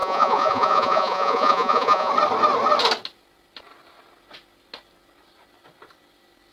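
Electric stand mixer running with its dough hook kneading a stiff dough in a steel bowl: a steady motor whine with a wavering pitch. It cuts off about three seconds in, leaving only a few faint clicks.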